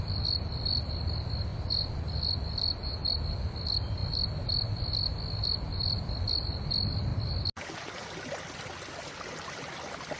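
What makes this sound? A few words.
insect, water pour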